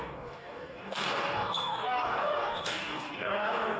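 Badminton racket strikes on a shuttlecock: two sharp hits about two seconds apart, echoing in a gymnasium, with a short shoe squeak on the court floor between them.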